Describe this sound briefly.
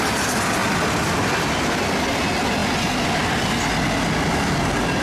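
A long manifest freight train's tank cars and hoppers rolling past, making a steady loud rumble and rattle of steel wheels on rail.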